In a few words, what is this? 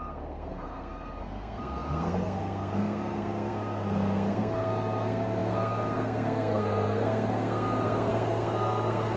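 motor grader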